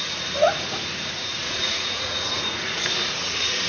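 Steady whooshing noise of a running electric appliance motor with a thin, steady high whine, and one brief upward squeak about half a second in.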